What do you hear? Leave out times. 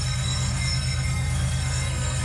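Mid-train GE ES44AC diesel locomotives at full throttle on a heavy coal train climbing a snowy grade, with a deep, steady engine rumble. Over it runs a thin, steady squeal and grinding from the wheels slipping on the snow-covered rail under full power.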